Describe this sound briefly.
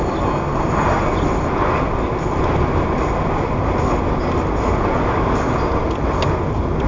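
Steady rumble of a car's engine and tyres, heard from inside the cabin while driving, picked up by a windscreen dashcam.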